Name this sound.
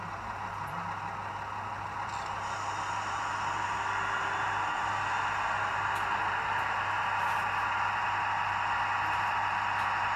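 model train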